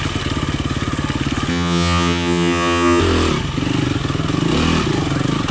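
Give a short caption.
Yamaha enduro motorcycle engine running under the rider's throttle, its pitch rising and falling several times.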